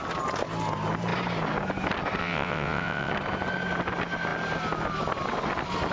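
Police siren wailing, rising and falling slowly in pitch, over a steady rush of wind and road noise and a low engine hum, heard from beside a car moving at speed.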